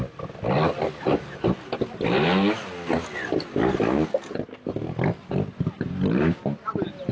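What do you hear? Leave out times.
Trials motorcycle engine blipped in short, sharp revs as the bike climbs over rocks, with knocks of tyres on stone.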